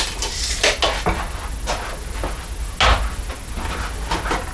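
Scattered light clicks and knocks of a plastic motorcycle fairing and parts being handled, with one sharper knock about three seconds in.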